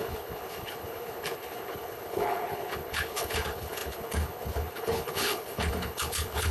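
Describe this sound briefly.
Plastic building bricks clicking and rattling as pieces are picked out and pressed together.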